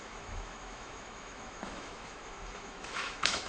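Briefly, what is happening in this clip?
Packing tape on a cardboard box being cut and pulled open.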